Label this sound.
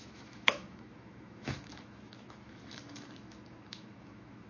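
vacuum cleaner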